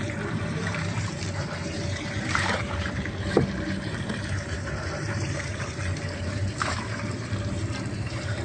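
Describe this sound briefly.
Water pouring from a hose into a metal bowl of diced raw meat as it is rinsed, with a few short knocks, likely the metal ladle against the bowl.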